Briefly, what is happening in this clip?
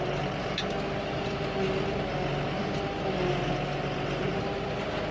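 Case IH 5240 Maxxum tractor's diesel engine running steadily, heard from inside the cab while the front loader works.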